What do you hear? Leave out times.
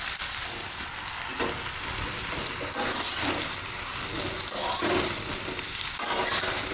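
Potato, tomato and spices frying in mustard oil in a metal kadai, sizzling steadily.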